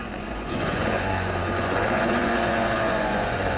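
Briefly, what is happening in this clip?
1962 Evinrude Lark IV 40 hp two-cylinder two-stroke outboard running in a test bucket after a carburettor rebuild.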